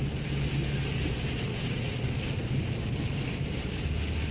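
Steady engine and wet-road tyre noise heard from inside a moving vehicle, with rain striking the windshield.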